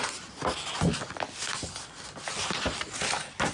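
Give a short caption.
A paperback picture book being opened and its pages flipped by hand.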